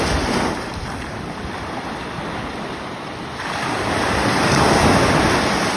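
Sea waves washing onto the beach, with wind buffeting the microphone; the wash swells about three seconds in and dies down near the end.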